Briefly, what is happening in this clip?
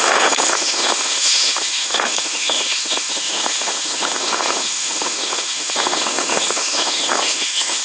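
Outdoor bush ambience: birds chirping in short calls over a steady high-pitched whine, with irregular crackling rustles that come and go in clusters.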